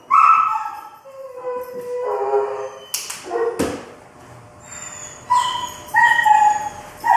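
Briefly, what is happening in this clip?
Young Belgian Malinois giving short, high-pitched yips and whines, a few at a time.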